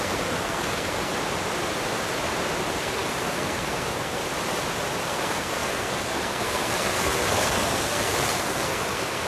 石門婚紗廣場, 富基里 Shimen District - Big waves
Big waves, sound of the waves
Zoom H4n+Rode NT4(soundmap 20120711-10 )
Shimen District, New Taipei City, Taiwan, 11 July 2012